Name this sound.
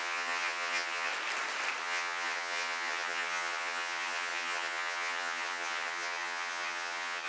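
applause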